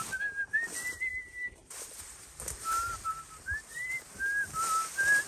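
Clear whistled notes in two phrases. The first climbs step by step over about two seconds to a held high note. The second, starting about two and a half seconds in, moves up and down between a few notes.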